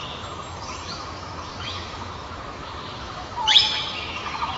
Field recording from the March-April 2009 field trip to the jungles of Corbett National Park, North India. Early morning ambience near camp
Uttarakhand, India, 31 March 2009